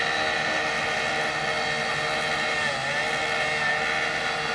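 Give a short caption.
Engine-driven handheld power saw, likely cutting the tower's steel.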